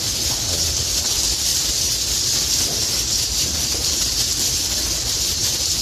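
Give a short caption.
Swiftlet calls filling the nesting room of a swiftlet house: a dense, steady high hiss with a fine flicker of tiny clicks running through it.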